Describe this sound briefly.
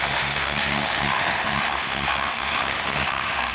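Gaui X7 700-size RC helicopter flying hard 3D aerobatics at high head speed: a steady rotor and drivetrain hum with repeated swells and sharp surges of blade noise as the rotor is loaded and unloaded.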